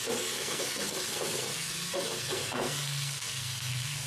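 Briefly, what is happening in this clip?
Chopped onion, garlic and red chilli sizzling in melted margarine in a nonstick frying pan. A wooden spatula scrapes and knocks against the pan as the vegetables are stirred.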